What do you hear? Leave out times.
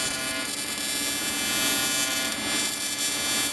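AC TIG welding arc buzzing steadily, set to 200 amps at 125 Hz on an advanced square wave, while filler rod is fed into oil-soaked cast aluminium. The buzz dips briefly a few times as the arc length changes.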